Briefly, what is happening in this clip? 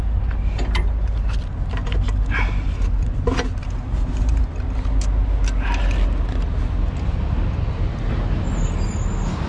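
Heavy truck engine idling with a low, steady rumble, with scattered metallic clicks and knocks.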